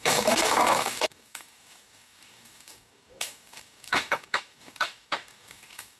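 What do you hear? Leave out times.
Bamboo being worked by hand.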